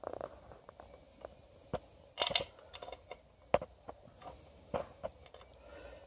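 Scattered light clicks and knocks of a motor mount bracket being fitted against a Honda V6's aluminium engine block while a bolt is started through it by hand. The loudest is a short cluster of clinks about two and a half seconds in.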